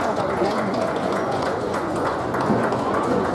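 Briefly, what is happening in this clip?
Indistinct, overlapping chatter of many voices from players and spectators along a rugby sideline, with no single voice standing out, plus scattered small clicks.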